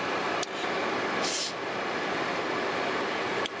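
Car air-conditioning blower running steadily inside the cabin, a loud, even rush of air, with a brief higher hiss about one and a half seconds in.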